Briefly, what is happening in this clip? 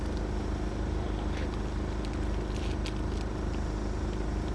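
Steady low mechanical hum at an unchanging pitch, like an engine or machine running, with scattered faint clicks and crackles over it.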